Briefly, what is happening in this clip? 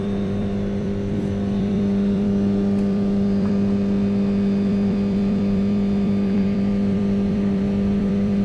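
Steady electrical hum of an energised substation power transformer.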